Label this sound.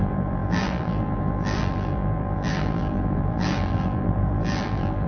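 breathing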